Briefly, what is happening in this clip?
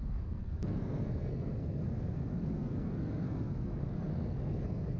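Steady rush of airflow and wind buffeting on the microphone of a light aircraft in flight, mostly a low, heavy noise.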